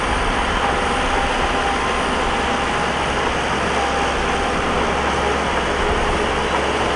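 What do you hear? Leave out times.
Diesel engine of heavy earthmoving machinery running steadily under work, a constant drone with a faint high whine above it.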